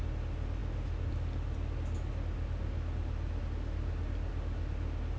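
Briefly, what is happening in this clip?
Steady low electrical hum and hiss of a desktop microphone, with a few faint computer mouse clicks.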